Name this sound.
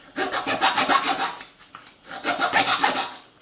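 hand file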